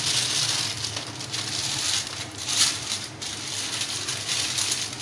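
Aluminium foil crinkling and rustling in irregular bursts as hands fold and crimp it closed around a joint of meat.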